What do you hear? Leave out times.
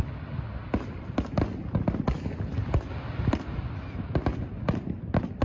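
Aerial fireworks display.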